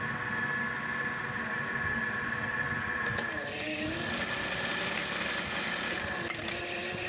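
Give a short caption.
Juki industrial buttonhole machine, its motor humming steadily.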